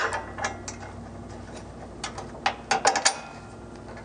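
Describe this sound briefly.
3/8-inch bolts, washers and flange locking nuts being fitted by hand into a steel rock-slider bracket: scattered metallic clicks and clinks in small clusters.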